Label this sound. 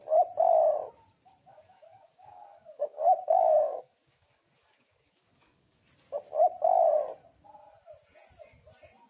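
dove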